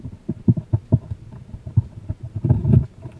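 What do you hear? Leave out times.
Light scrapes and taps of a snow shovel loading snow into a plastic jet sled.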